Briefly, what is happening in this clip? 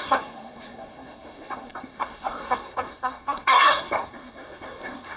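Domestic hens clucking and cackling.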